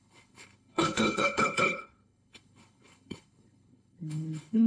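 A rapid run of about eight sharp, ringing clinks lasting about a second, starting about a second in. Near the end there is a brief low hum.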